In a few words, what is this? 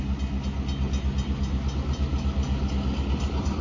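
locomotive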